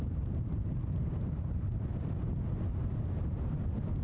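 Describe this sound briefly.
Strong wind buffeting the microphone with a heavy low rumble, over rough surf.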